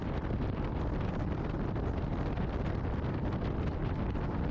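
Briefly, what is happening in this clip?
Wind rushing over the microphone with the steady running of a Royal Enfield Meteor 350 motorcycle's single-cylinder engine and tyre noise at a constant cruising speed.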